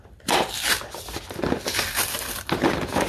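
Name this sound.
cardboard packaging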